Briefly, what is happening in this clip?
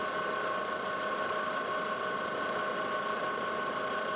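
Lodge and Shipley manual metal lathe running steadily with a whine of several steady tones while it takes a turning cut on a high-carbon steel hex bar, reducing a step to one inch.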